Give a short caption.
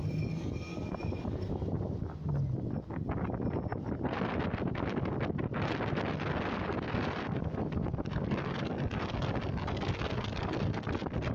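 Car travelling with loud wind buffeting and road noise at the microphone. After a sudden break it gives way to quieter street traffic.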